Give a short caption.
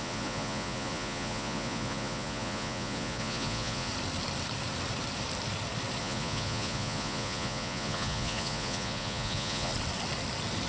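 Steady rushing of flowing water.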